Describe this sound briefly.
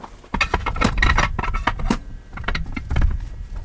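Metal-on-metal knocks, clinks and rattles as a metal rod is handled inside an aluminum wheel rim on a steel welding table.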